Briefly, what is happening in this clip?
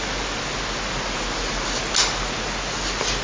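Peeling the protective plastic film off the back and camera bump of a phone.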